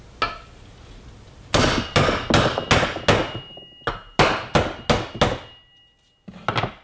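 Hammer blows on a sacrificial wood block, driving a new 6205-2RS ball bearing down into its bore in a GE washing machine transmission brake assembly. One light tap is followed by about ten sharp blows at two to three a second with a short pause, then a last double knock near the end. A faint metallic ringing tone hangs under the later blows.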